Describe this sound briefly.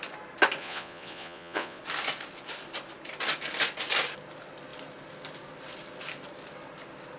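Crinkling and rustling of cling-film-wrapped vegetables and a plastic tray being handled, with several sharp knocks.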